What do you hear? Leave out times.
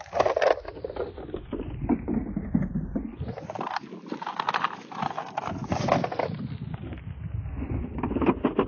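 Scale model SUV's wheels rolling and crunching over loose pebbles and dirt, a dense irregular crackle of small stones clicking, swelling and easing in waves as the toy is pushed along.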